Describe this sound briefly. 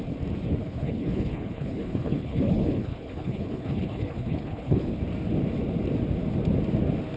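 Wind buffeting the microphone of a chest-mounted GoPro on a moving bicycle, a loud, unsteady low rumble with the bike's tyres running on concrete underneath.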